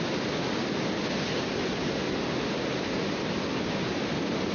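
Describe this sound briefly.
Steady rushing noise of flowing river water, even throughout with no distinct events.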